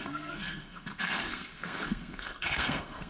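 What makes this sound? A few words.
animal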